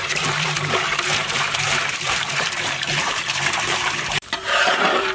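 Water pouring in a steady stream into a large cooking pot, with a brief break about four and a half seconds in.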